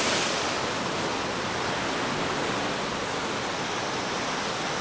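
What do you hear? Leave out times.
Heavy surf raised by an approaching tropical storm, breaking and washing over rocks and onto a beach.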